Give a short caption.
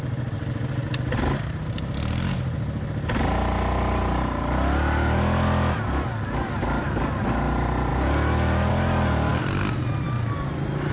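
Yamaha 700 ATV's single-cylinder engine revving up and down repeatedly.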